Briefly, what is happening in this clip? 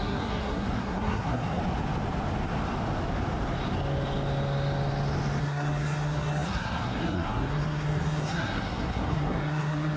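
Audi S3 (8Y) with its turbocharged 2.0-litre four-cylinder cruising along a road, heard from a low outside mount: wind and tyre noise with a steady low engine drone that comes and goes.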